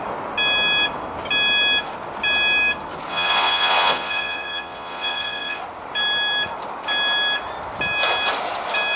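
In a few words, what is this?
level crossing alarm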